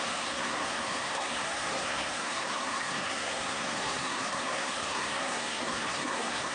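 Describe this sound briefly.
Water running down a narrow, partly frozen waterfall in a rock cleft into a mountain stream, a steady, even rush.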